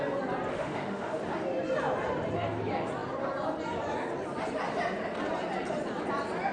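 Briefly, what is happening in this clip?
Overlapping chatter of a crowd of adults and children, many people talking at once with no single voice standing out.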